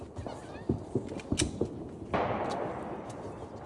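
A single gunshot about two and a half seconds in, its report ringing out and fading over a second or so, after a few sharp faint pops.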